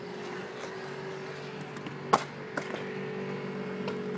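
Stunt scooter wheels rolling on smooth concrete in a skatepark bowl, a steady hum, with a sharp click a little over two seconds in and a couple of fainter clicks after it.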